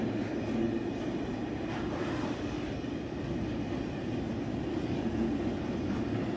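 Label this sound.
freight train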